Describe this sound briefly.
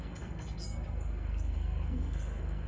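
Small songbirds chirping: scattered short high chips.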